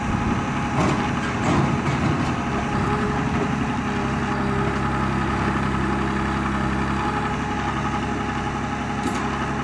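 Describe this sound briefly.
Rottne F13-C forwarder's 220 hp diesel engine running steadily while its crane works, with a few short knocks and clunks as logs are handled in the grapple.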